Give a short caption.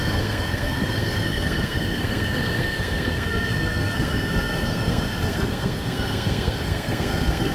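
Wheel-cutting lathe running while it machines a wheel: a steady high whine, strongest at one pitch with fainter tones above it, over a dense mechanical noise, unchanging throughout.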